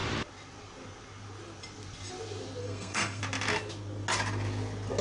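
A spoon scrapes the last ground spices out of a ceramic bowl for a moment, then a low steady hum with three sharp clicks of dishes being handled, spread a second or so apart.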